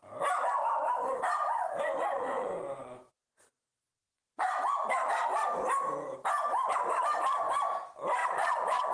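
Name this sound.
dog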